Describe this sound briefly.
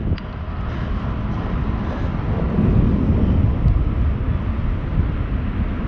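Wind buffeting the microphone and tyre noise from a road bike riding on a paved path.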